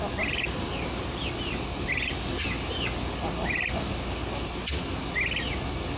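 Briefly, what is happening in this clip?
Young turkey poults peeping: many short high calls scattered throughout, over a low steady background hiss. A few sharp clicks stand out now and then.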